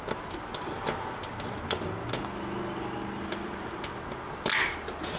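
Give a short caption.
Light clicks and taps of hand work fitting a motorcycle seat and a rubber grommet washer into place.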